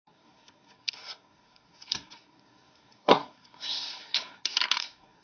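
Workbench handling sounds: a few sharp knocks and clacks as small metal weights are lifted and set down on the bench, the loudest about three seconds in. Between them come stretches of scraping and rubbing as the paper template slides across the bench.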